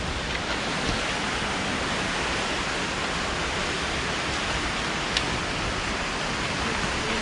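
Steady rushing outdoor noise with no distinct source, even across low and high pitches, with a couple of faint clicks.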